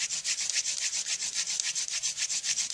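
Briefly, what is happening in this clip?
Hand-drill friction fire: palms spinning a wooden spindle back and forth into a socket on a wooden hearth board, a steady, fast rubbing of hands on the spindle and wood on wood.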